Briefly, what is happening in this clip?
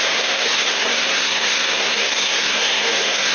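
Lockheed Super Constellation's Wright R-3350 radial piston engines running steadily on the ground just after start-up, propellers turning. The sound is loud and even.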